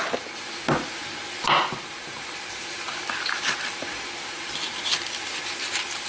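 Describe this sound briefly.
Kitchen knife knocking on a wooden chopping board as bell peppers are cut and cored: about a dozen short, sharp knocks at irregular intervals, a few much louder than the rest.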